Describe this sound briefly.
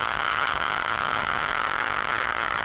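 Steady rushing noise of a bicycle rolling along a paved path, picked up by a camera mounted on the bike: tyre hum mixed with wind on the microphone.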